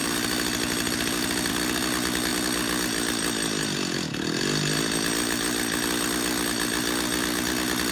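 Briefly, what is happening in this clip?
Stihl two-stroke chainsaw engine running at a fast, steady idle while its carburetor's low-speed screw is turned.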